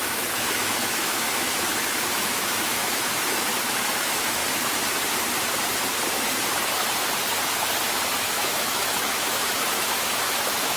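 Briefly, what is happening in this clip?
Steady rush of running water.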